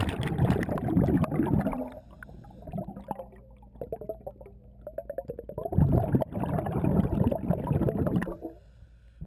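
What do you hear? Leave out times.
Scuba diver's regulator exhaust underwater.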